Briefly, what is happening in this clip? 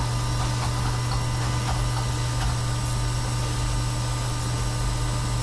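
A steady low hum under a constant hiss.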